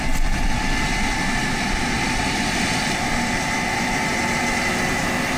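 Case IH combine running as it harvests corn: a steady engine and machinery hum with a faint constant whine, and an unsteady low rumble of wind on the microphone.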